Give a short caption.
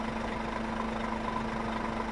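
Scania S500 truck's diesel engine idling steadily.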